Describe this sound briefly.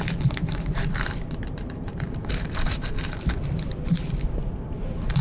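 Foil trading-card pack wrappers crinkling and tearing as they are handled and opened, with scattered sharp clicks.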